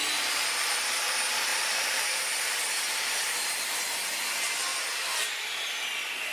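Bosch GCM8SJL sliding mitre saw starting with a rising whine, then its blade cutting through a board of MDF. Near the end the sound changes suddenly as the cut finishes and the motor begins to wind down.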